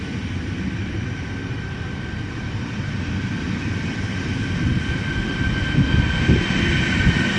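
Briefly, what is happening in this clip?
Škoda Vagonka 10Ev (ČD class 661 InterPanter) electric multiple unit pulling away from the platform.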